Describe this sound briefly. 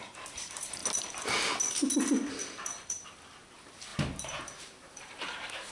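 Two dogs greeting each other excitedly.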